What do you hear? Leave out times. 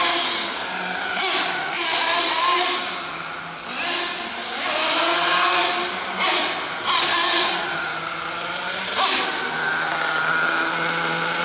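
Kyosho Inferno NEO ST 3.0 1/8-scale nitro RC truggy's glow engine revving up and down as the car is driven.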